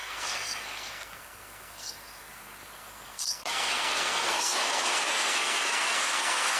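Adelaide 'Red Hen' diesel railcar passing close by: the engine and wheel noise builds to its loudest about halfway through, then fades. Before it, a fainter train sound is ended by a sharp click where the recording is spliced, about three and a half seconds in.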